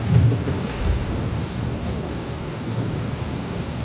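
Steady low rumble of auditorium room noise, with two soft low thumps in the first second.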